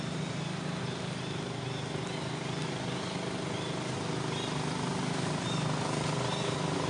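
A motor vehicle's engine runs steadily, slowly growing louder, with faint high chirps over it.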